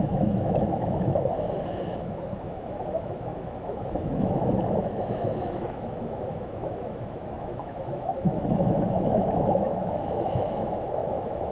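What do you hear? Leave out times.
Scuba diver breathing through a regulator underwater.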